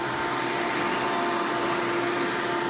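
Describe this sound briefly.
Hoover Elite-style upright vacuum cleaner running on carpet.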